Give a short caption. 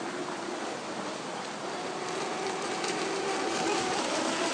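Radio-controlled jet ski's brushless electric motor and water-jet drive whining across the water.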